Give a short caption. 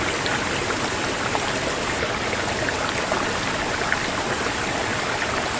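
A mountain stream cascading over rocks and small waterfalls, a steady rush of water.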